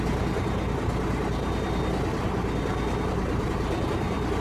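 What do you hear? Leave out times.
Caterpillar 3406B inline-six truck diesel, rated 425 hp, cold-started after sitting for a week.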